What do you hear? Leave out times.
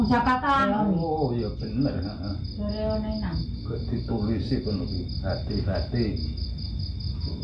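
Crickets chirping in a steady, high pulsing trill, with people talking over it.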